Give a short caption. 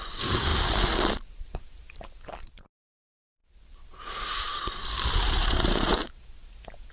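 A person sipping coffee with noisy slurps.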